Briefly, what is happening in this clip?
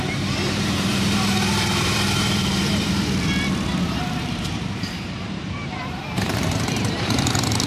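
Harley-Davidson V-twin motorcycles riding past one after another, the engine sound swelling and fading as each bike goes by, over the chatter of a crowd.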